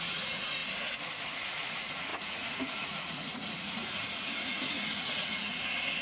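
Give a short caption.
Large band saw running and ripping a thick timber beam lengthwise, a steady saw noise with a few faint clicks.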